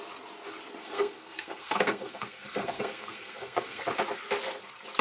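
Water running from a handheld shower head over plastic feeding dishes in a plastic basin, a steady splashing hiss, with irregular knocks and clatters as the dishes are handled and rinsed.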